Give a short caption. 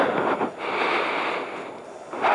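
Heavy breathing inside a motorcycle helmet.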